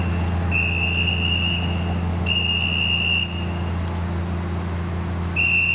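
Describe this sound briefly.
Liebherr LTM 1500 mobile crane's diesel engine running with a steady low drone during a lift.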